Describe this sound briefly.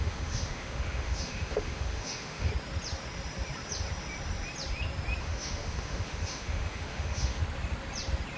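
Forest ambience.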